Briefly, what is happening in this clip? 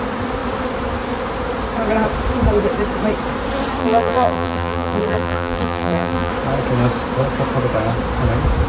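Swarm of honey bees buzzing steadily in a dense hum, the bees disturbed and flying as the cluster is knocked and brushed into a box.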